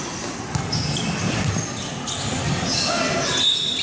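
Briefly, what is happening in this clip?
Basketball bouncing on a wooden indoor court during play, with players' and spectators' voices echoing in a large sports hall.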